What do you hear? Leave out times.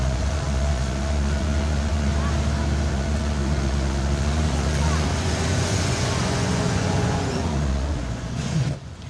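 Engine and road noise heard from inside a moving car's cabin.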